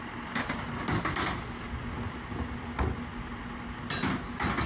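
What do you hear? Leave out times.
A vehicle engine idling steadily with a low hum, with irregular knocks and clanks coming in clusters through it.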